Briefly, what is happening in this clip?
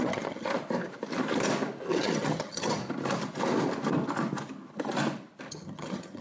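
Small hard objects, such as tools and parts, being handled, giving rapid, irregular clicks and rattles.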